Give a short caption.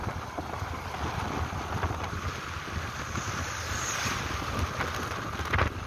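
Motorcycle engine running while riding along a street, with wind buffeting the microphone.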